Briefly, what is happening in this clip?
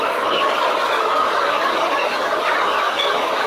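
A flock of chickens clucking and calling, many birds overlapping in a steady chatter.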